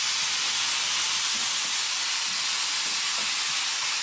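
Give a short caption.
Miniature steam locomotive letting off steam: a loud continuous hiss.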